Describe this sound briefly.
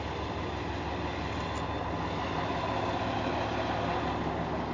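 Diesel railcar engine idling.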